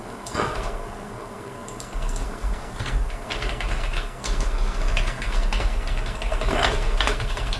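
Typing on a computer keyboard: a few scattered key clicks at first, then a steady run of keystrokes from about two and a half seconds in.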